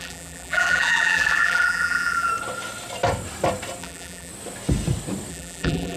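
A rooster crows once, a wavering call about two seconds long. In the second half come a few sharp knocks, the last ones as a mallet strikes a 4-inch PVC pipe being driven into a rubber Uniseal tank adapter.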